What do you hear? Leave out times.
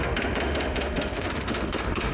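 Honda Karisma 125's single-cylinder four-stroke engine running with a rapid, even knocking clatter: a rough, diesel-like sound that points to a mechanical fault inside the engine.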